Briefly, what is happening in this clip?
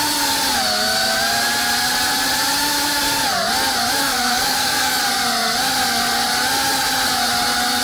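GEPRC Cinelog 35 cinewhoop's brushless motors and ducted propellers whining in flight, the pitch rising and falling as the throttle changes.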